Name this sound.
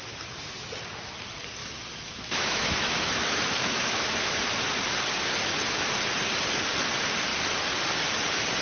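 running water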